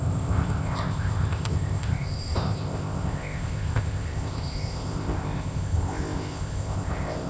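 Low, steady rumble of a distant diesel-hauled passenger train (ALCO WDM-3A locomotive) running past. Over it, a bird gives a short arched call about every two and a half seconds, and a thin steady high tone runs underneath.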